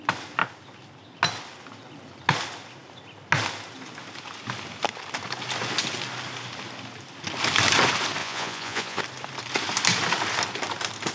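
Four sharp chops into green wood about a second apart, then leaves and branches rustling with cracking and splintering wood as a sapling is bent and wrenched over by hand, loudest about seven and a half seconds in.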